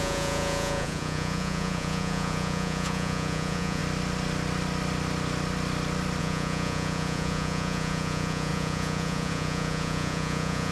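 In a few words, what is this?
pressure washer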